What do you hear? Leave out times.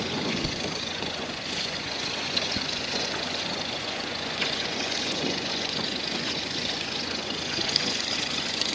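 Steady wash of choppy sea water splashing around a small boat.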